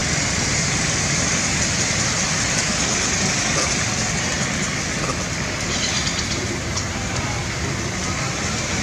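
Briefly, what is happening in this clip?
Steady outdoor ambient noise, a low rumble with a hiss above it.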